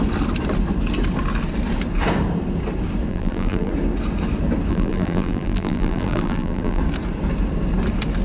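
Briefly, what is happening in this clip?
Freight train cars, covered hoppers and tank cars, rolling past: a steady low rumble of steel wheels on rail with scattered clicking over the rail joints.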